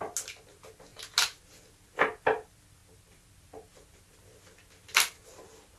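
A deck of cards and its box handled on a wooden board: a scattering of short clicks and taps, with two quick pairs of sharper knocks, one about two seconds in and one near the end.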